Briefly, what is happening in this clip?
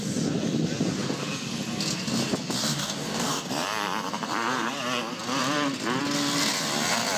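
Pre-1990 vintage motocross motorcycles racing past one after another on a dirt track, their engines revving up and down as riders accelerate through a bend.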